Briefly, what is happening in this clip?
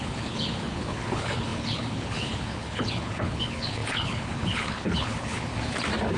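A few light knocks and scrapes of a used wooden deck board being handled and set against the wooden porch edge.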